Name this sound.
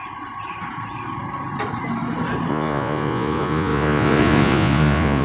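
truck engine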